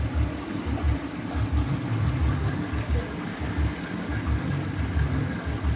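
Samsung WW90TA046AE/EU front-loading washing machine filling its empty drum with water at the start of a quick wash: a steady rush of water over an uneven low throbbing.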